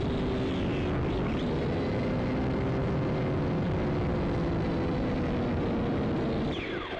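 Small camera drone's electric motors and propellers running very loud and close, a steady whine with a rushing noise, while the drone lies in tall grass. Near the end the motors wind down with a falling whine and the sound drops away.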